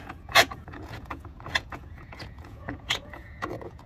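A hand screwdriver turning a screw into the door trim panel behind the interior door handle: a run of light clicks and ticks, the two sharpest in the first second.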